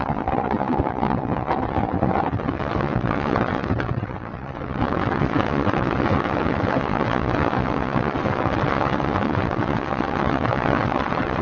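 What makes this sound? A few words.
wind noise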